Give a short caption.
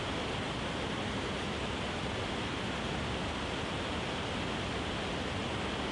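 Wide, low waterfall cascading over several rock ledges: a steady, even rush of falling water.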